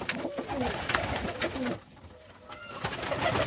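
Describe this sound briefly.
Domestic pigeons cooing over and over in their loft, several birds at once.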